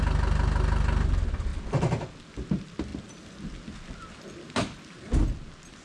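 A truck's engine running at idle, shut off about one and a half seconds in. A few light clicks follow, then the driver's door opens with a sharp knock and slams shut with a heavy thud, the loudest sound.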